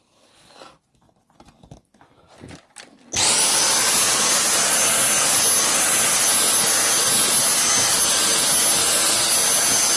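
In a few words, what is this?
vacuum cleaner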